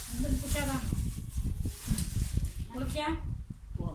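Fried chicken being bitten and chewed close to the microphone: a crackly, hissy crunch in the first second, then irregular small knocks of chewing and handling, with a few brief voice sounds.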